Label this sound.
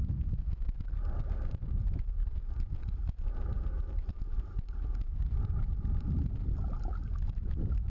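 underwater noise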